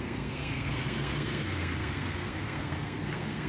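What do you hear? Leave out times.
A motor vehicle's engine running as it moves through floodwater, with water washing and splashing.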